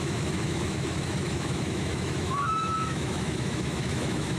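Boeing B-17G's Wright Cyclone radial engines running at low power as the bomber taxis: a steady drone. A brief high squeak comes about halfway through.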